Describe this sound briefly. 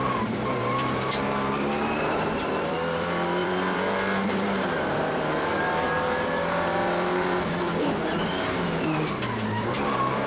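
Alfa Romeo 75 race car's engine at full effort, heard from inside the cabin: the revs climb hard under acceleration and drop sharply several times as it comes off the throttle and changes gear.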